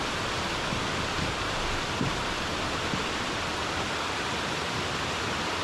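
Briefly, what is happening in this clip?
Small mountain stream cascading over rocks close by, a steady rushing hiss.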